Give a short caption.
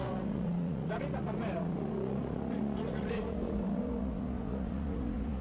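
Road traffic: a motor vehicle's engine rises and falls in pitch as it goes by, over a steady low rumble.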